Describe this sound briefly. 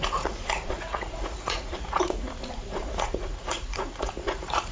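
Close-up chewing and eating sounds as a man eats chicken and rice with his fingers: irregular wet mouth clicks and smacks, over a low steady hum.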